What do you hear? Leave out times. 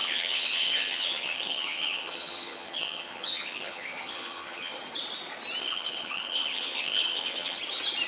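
Tropical rainforest ambience: many birds chirping and trilling, overlapping without pause, over a steady rush of falling water.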